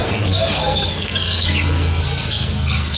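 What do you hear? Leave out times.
Small birds chirping, short high calls scattered throughout.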